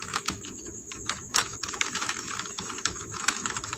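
Typing on a computer keyboard: a run of faint, uneven keystroke clicks.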